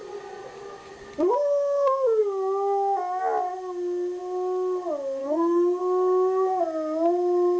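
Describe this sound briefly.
Alaskan malamute howling along with a recording of wolves howling: three long howls, each mostly holding one pitch with a few dips and slides.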